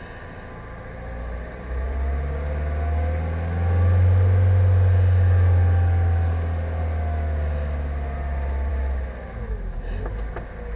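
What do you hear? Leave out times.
Car engine running at low revs while driving, heard from inside the cabin; its drone swells and eases as the pitch slowly rises and falls.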